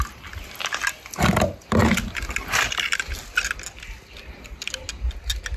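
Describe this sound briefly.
Small toy cars being handled in water: irregular clattering and light splashing.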